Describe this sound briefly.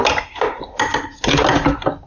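Hard plastic parts of a 2020 Maserati Levante LED headlight being pried and handled: many sharp clicks and knocks with short rattling, clattering stretches as an upper wire harness connector is popped off and the inner parts are worked loose.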